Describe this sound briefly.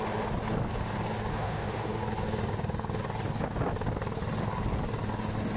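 Helicopter descending and setting down, its turbine engine and rotor running with a steady high whine over the rotor noise.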